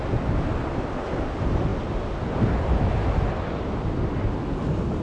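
Ocean surf surging and washing over a rock ledge, a loud, steady rush of white water, with wind buffeting the microphone.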